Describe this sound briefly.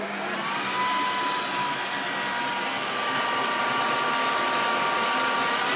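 Ninja Creami Deluxe ice cream maker running its sorbet program on a frozen pint of peach sorbet.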